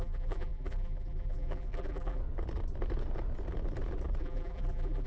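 Noise of a car on the move: a loud, steady low rumble with rapid crackles running through it.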